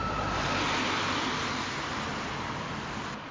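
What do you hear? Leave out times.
Electric trams running along a city street over road traffic noise.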